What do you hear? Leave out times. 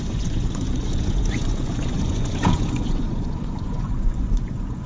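Steady low rumble on an open boat.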